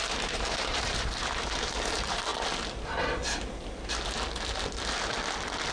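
Plastic wrapper of an instant ramen packet crinkling as it is handled, a continuous run of irregular crackles and rustles.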